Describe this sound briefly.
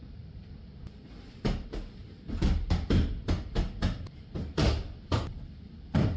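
Sofa cushions being patted and plumped by hand.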